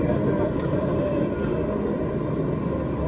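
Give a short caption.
Steady, muffled low rumble of courtside background noise with indistinct voices.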